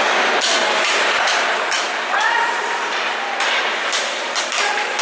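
Youth ice hockey game in a rink: a string of sharp knocks and clacks, like sticks and puck hitting, over a noisy hiss, with voices of players and spectators calling out.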